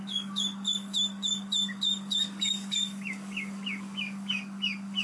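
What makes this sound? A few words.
duckling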